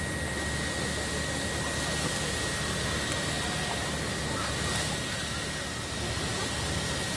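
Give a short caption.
Steady rushing hiss of a fire hose spraying water onto burning reeds, over the steady hum of a fire pump engine running.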